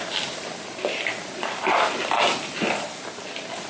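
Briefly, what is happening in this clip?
Close-miked handling of crispy McDonald's fries and chicken nuggets: irregular crackling, rustling and small clicks as the food is picked up and dipped in plastic sauce cups.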